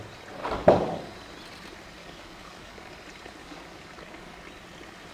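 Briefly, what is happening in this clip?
Hollow knocks of a blue plastic drum being pushed and mouthed by a polar bear on a concrete floor.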